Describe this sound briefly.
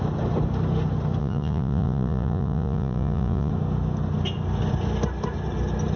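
Car engine and tyre rumble heard from inside the cabin while driving over a cobblestone road, steady, with a few brief clicks and knocks.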